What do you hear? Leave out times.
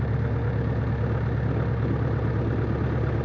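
Cessna 140 light airplane's engine and propeller droning steadily in cruise flight.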